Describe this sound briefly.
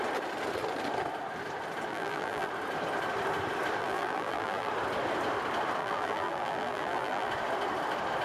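A 5-inch gauge live-steam model of a Stirling Single locomotive running along the track, heard from the riding truck close behind it: a steady running noise from the engine and the wheels on the rails.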